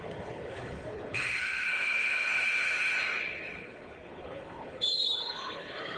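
Gym scoreboard buzzer sounding one steady tone for about two seconds, starting about a second in, over the chatter of the crowd. It marks the end of a timeout. Near the end comes a short, shrill referee's whistle.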